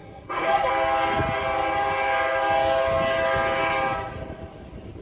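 Diesel freight locomotive's multi-chime air horn sounding one long blast of several notes at once, starting about half a second in and lasting nearly four seconds. A low rumble from the approaching train runs underneath.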